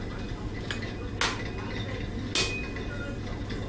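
Dishes and utensils clinking: two sharp clinks a little over a second apart, the second with a short ringing tone, over a steady low hum.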